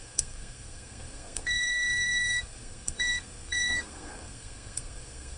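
Venlab VM-600A multimeter's continuity beeper sounding in short high-pitched beeps as the test probes make and break contact: one beep of about a second roughly one and a half seconds in, then two short beeps, with small clicks of the probe tips between. The beeper is slow to respond, not instant.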